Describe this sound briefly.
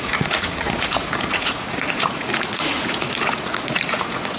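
Kerry beagle chewing almonds, a run of sharp, irregular crunches and cracks.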